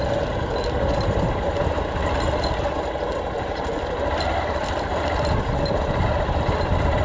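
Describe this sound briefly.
Motorcycle engine running while riding slowly over a rough dirt road, with light rattles.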